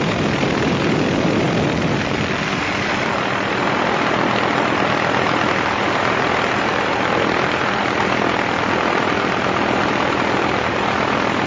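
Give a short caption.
Aircraft engine drone heard from aboard the aircraft: a steady noise with a few faint steady tones.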